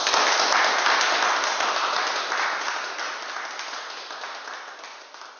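Audience applauding, starting suddenly and slowly dying away.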